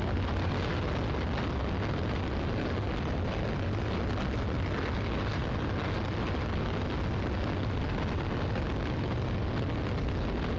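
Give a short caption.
Passenger train running across a steel truss rail bridge, a loud steady rumble heard from an open carriage window.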